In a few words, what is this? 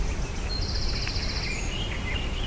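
songbird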